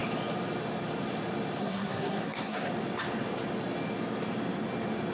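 Steady indoor background hum with two short sharp clicks, about two and a half and three seconds in.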